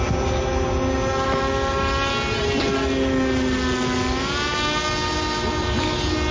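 Radio-controlled model airplane's motor and propeller droning in flight, a steady buzzing pitch that rises about four seconds in and holds higher.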